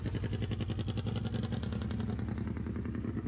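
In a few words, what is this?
lawn mower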